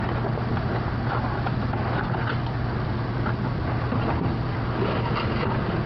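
Scattered light clicks and taps of kitchen items being handled while making coffee, a cluster of them about one and a half to two and a half seconds in and more near the end, over a faint steady low hum.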